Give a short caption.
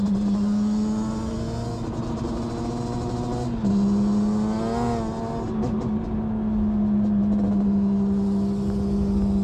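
Dirt-bike engines revving, their pitch rising and falling again and again with several revs overlapping.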